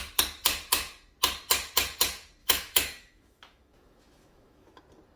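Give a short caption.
Hand socket ratchet clicking as it runs down bolts on an engine block's crankshaft main bearing caps.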